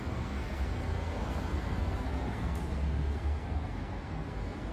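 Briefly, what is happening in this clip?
Steady city road-traffic noise: a bus and cars running at an intersection, a continuous low rumble of engines and tyres.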